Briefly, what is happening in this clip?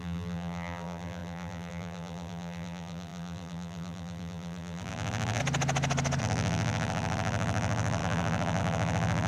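A light aircraft's piston engine runs steadily at low power while it taxis.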